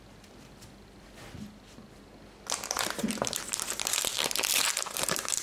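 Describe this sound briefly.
Pokémon trading card booster pack wrapper being crinkled and torn open by hand.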